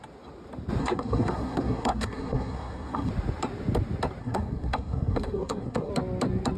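Oyster shells being hacked open with a metal cleaver against a steel plate: a run of sharp knocks that starts about a second in and comes faster near the end.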